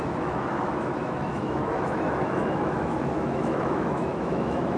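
Avro RJ85 four-engine turbofan jet passing overhead, a steady jet rumble with a faint high whine from its engines.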